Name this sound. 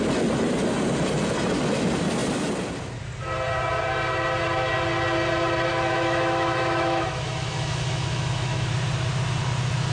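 train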